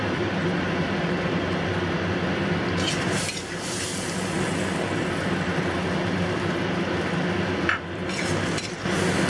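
Chicken stock simmering in a stir-fry pan with chayote squash, tofu and mushrooms, bubbling steadily over a low hum, while cornstarch slurry is poured in to thicken the sauce. A few short clinks of a spoon against the bowl or pan break in.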